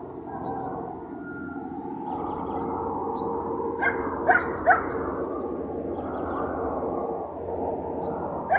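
A dog barking in short yaps, a quick run of three about three and a half to four and a half seconds in and two more near the end, over a continuous background of distant countryside sound with faint, high, repeated chirps.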